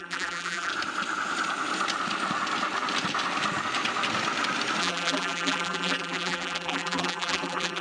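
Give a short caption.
Model steam train running on a layout: a steady steam hiss and locomotive sound, with the wheels clattering over the track.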